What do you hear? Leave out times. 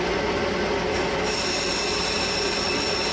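Metra diesel commuter train running on the rails, a steady rumble with the wheels squealing in a high, steady ring.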